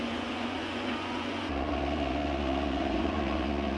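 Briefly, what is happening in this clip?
Steady drone of a moving vehicle heard from inside the cabin, engine and road noise with a constant hum.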